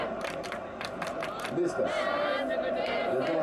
Lithuania, Utena, basketball on the big sreen
the firs lithuanian religion: basketball. European championship 2011: Lithuania - UK. This was shown on the big screen, outside. The closing minutes of the game.